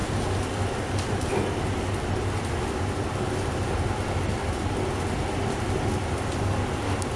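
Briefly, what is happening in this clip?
Burning clusters of wooden matchsticks: a steady low rumble of flames with scattered faint crackles.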